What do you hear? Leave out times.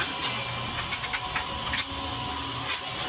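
Table saw running steadily while round wooden dowels are crosscut into short lengths on a crosscut sled, each cut a brief sharp burst over the motor's hum.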